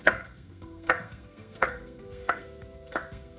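Chef's knife chopping on a wooden cutting board: six slow, regular strokes, one about every 0.7 seconds.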